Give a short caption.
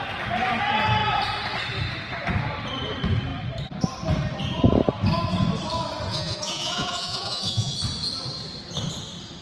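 A basketball bouncing on a hardwood court during a game, with many short knocks, and players' and onlookers' shouts and chatter echoing through a large gym.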